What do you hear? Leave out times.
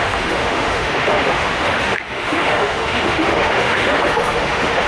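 Swollen, fast-flowing flood river rushing steadily past the bank, with several short, louder splashes.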